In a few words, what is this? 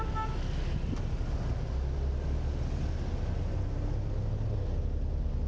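vehicle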